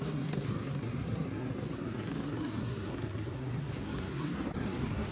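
Motor vehicle engine running steadily, with a brief rise in pitch about four and a half seconds in.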